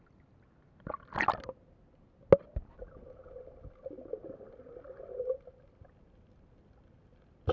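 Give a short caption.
Muffled water noise around an underwater camera: about nine short, irregular splashes or knocks as it moves through seagrass, over a faint steady hum.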